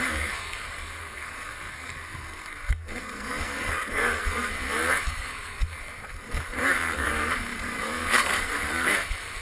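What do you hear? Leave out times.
KTM 200 XC two-stroke dirt bike engine revving hard, its pitch rising and falling again and again as the rider works the throttle, with sharp knocks and clatter from the bike jolting over the trail.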